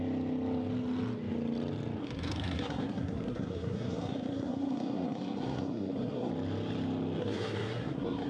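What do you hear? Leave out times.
Big-block V8 of a Ford Bronco mud truck running at high revs, its pitch rising and falling with the throttle, as it ploughs through a deep mud and water pit.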